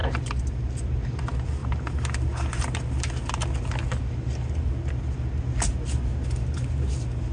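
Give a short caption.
Light metallic clicks and rattles as gloved hands slide and adjust a metal rail mounting frame over a ceiling opening.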